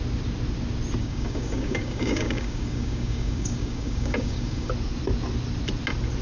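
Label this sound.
beehive handling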